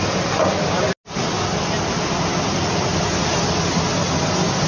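Steady background din of a busy fried-fish eatery, an even low rumble and hiss with no single clear source. It cuts out for a moment about a second in.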